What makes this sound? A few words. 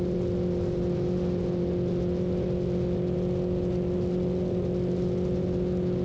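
outboard motor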